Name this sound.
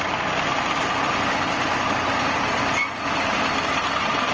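truck engine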